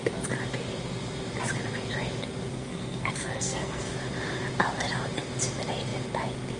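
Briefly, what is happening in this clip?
A woman whispering close to the microphone, breathy syllables with sharp hissing consonants, over a steady low hum.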